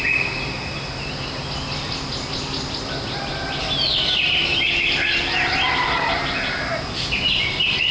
Crowing sounds, Bird calls, Frogs chirping, Early morning
Zoom H2n MS+XY